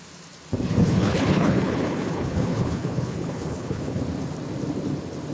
Roof Top Art, Design and Media Building NTU - ADM monsoon Thunder and Rain
Monsoon thunder and rain recorded on the grass roof of the ADM building, NTU Singapore Stereo MS.